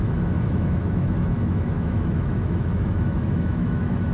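Airliner engines heard inside the passenger cabin, a steady low-pitched roar as the plane climbs away after an aborted landing (go-around).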